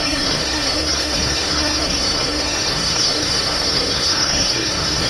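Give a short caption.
Steady electrical hum, unchanging throughout.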